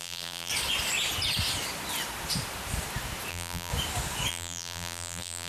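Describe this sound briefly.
Small songbirds, chichiguaos and Madame Sagá (village weavers), chirping and chattering over one another in bursts that come and go.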